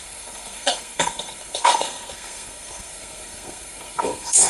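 A few scattered short clicks and knocks from handling at the hob: the wire chip basket being set down, then a gas hob control knob being turned in a quick cluster of clicks near the end.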